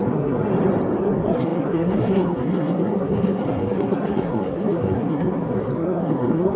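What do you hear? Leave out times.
Dump truck's engine running with road noise.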